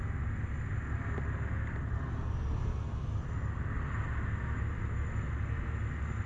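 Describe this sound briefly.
Steady low rumble of wind buffeting the camera microphone, with stretches of brighter hiss over it.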